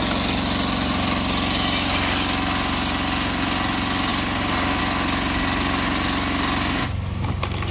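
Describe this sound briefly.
Small engine running steadily, of the kind that drives a portable concrete mixer, with a constant low hum.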